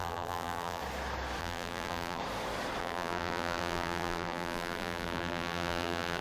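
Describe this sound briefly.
Street traffic.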